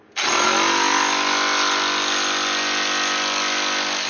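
Electric rotary hammer with a chisel bit running in one loud continuous burst of about four seconds, hammering at a worn rubber-metal suspension bushing on a Mercedes W126 to cut through its rubber and metal sleeve. It starts suddenly, and near the end the motor winds down with a falling whine as the trigger is released.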